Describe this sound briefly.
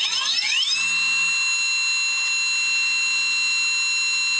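MAC 2000W lawnmower electric motor spinning up with no load on a 20S battery (about 76 V): a few clicks.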